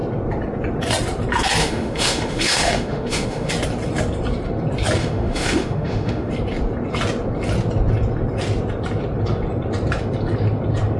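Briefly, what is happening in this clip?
Dog crunching a dry, crunchy treat.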